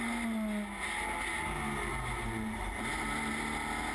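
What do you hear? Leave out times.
Race car engine heard from inside the cockpit, pulling hard with its pitch climbing.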